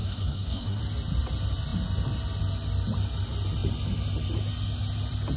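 Hand-cranked deep-sea fishing reel winding line in, its gears clicking faintly and unevenly over a steady low hum and hiss.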